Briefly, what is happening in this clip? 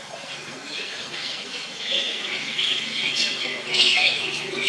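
Wild birds chirping in the surrounding trees.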